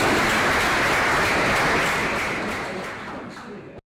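Audience applauding steadily, fading out over the last second or so.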